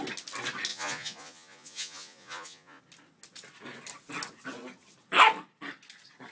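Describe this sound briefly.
An adult dog and a puppy play-fighting.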